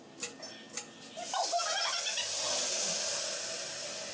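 Rice tipped into a hot aluminium pressure cooker, sizzling as it hits the hot fat and spices for pulao: a loud hiss that starts about one and a half seconds in and slowly dies down. Two light knocks come before it.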